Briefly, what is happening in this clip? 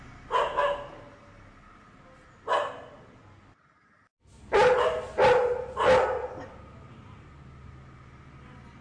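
Two dogs, a Labrador and a smaller tan dog, barking at a peacock. The barks come in clusters of three to five.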